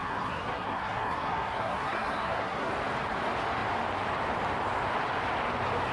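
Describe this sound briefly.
Jet engines of an El Al Boeing 787 taxiing past.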